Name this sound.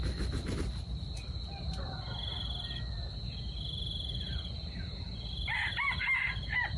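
rooster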